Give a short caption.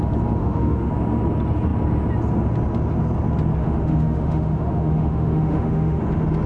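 Tour coach engine running steadily, heard from inside the cabin.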